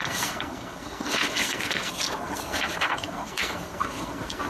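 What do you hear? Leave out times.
Sheets of printer paper rustling as they are shuffled and handled in gloved hands.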